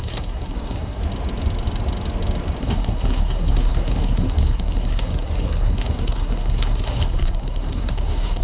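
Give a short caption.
The rebuilt 1994 Chevrolet Camaro Z28's 5.7-litre LT1 V8 running, heard from inside the cabin as a steady low rumble.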